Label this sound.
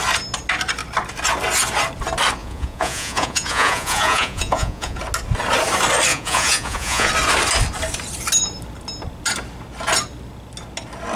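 scraping wood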